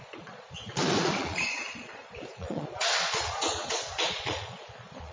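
Table tennis hall sounds around the end of a rally: light, sharp ball clicks and taps, with two sudden loud bursts about one and three seconds in that fade away.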